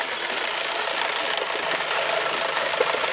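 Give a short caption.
Roller coaster train clattering along its track.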